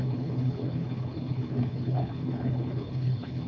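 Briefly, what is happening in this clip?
ATR turboprop engine and propeller running steadily at taxi power, heard inside the cabin: a loud, constant low hum with a thin high whine above it.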